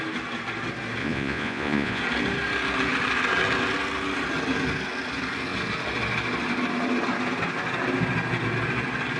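Old Hornby Dublo Class 20 model diesel locomotive running on OO-gauge track: its small electric motor whirring and the wheels and gears rattling along the rails, running a bit rough. Its motor brushes are worn right down and its gears are clogged with dirt and gunk.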